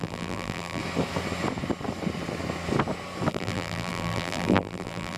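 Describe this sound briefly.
Case IH 285 tractor's diesel engine running under load as it pulls a disc harrow through ploughed soil.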